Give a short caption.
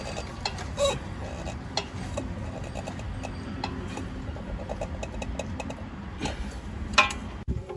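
Light metallic clicks and clinks of a hand tool working on a backhoe loader's engine parts, scattered irregularly over a low background rumble.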